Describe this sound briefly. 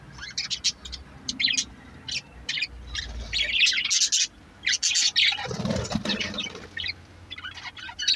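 A flock of budgerigars chattering and chirping without pause, a busy tangle of quick high twitters.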